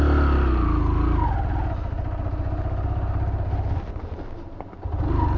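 Motorcycle engine running: the revs fall away about half a second in and it settles to a low, pulsing run, picking up briefly again near the end.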